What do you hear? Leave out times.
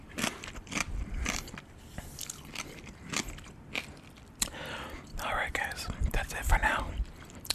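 Close-miked chewing of a mouthful of seaweed salad: a quick run of wet mouth clicks and smacks.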